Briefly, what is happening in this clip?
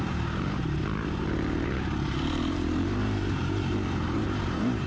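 Off-road motorcycle engine running under way, its pitch rising and falling again and again as the throttle is opened and closed.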